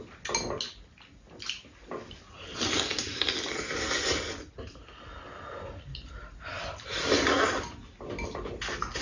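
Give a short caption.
Two people eating ramen: repeated slurps of noodles and broth, with metal chopsticks and spoons clicking against the bowls between them.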